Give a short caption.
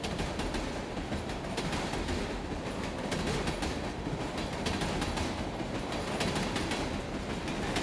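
Freight train of covered hopper cars passing close by at speed: a steady loud rumble of wheels on rail with repeated clickety-clack over the rail joints.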